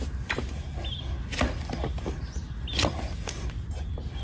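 Large hoof-trimming blade chopping down through a donkey's overgrown, decayed hoof horn onto a wooden block: four sharp chops, the loudest about a third of the way in.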